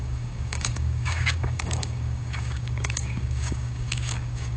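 Trading cards being flipped and slid off a stack by hand, a string of faint, irregular clicks and soft scrapes, over a low steady hum.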